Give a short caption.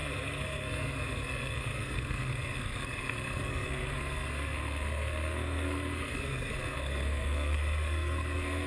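Motorcycle engine running at road speed, heard from the bike itself, under a steady rush of wind over the microphone.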